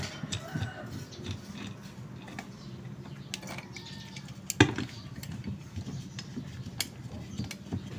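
Scattered small clicks and clinks of metal pliers against the nut and the plastic pulley as the pulley is fitted onto a washing machine's gearbox shaft and tightened, with one sharp click about four and a half seconds in.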